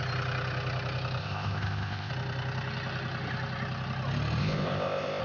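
Diesel tractor engines running steadily while a Massey Ferguson 241 DI is stuck in deep mud. The engine note shifts about four and a half seconds in.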